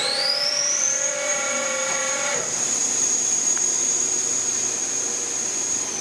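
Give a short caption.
A machining center running a program.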